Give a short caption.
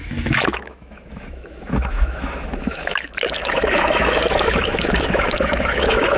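Pool water churned by a swimmer's front crawl strokes and kick, picked up by a camera in the water.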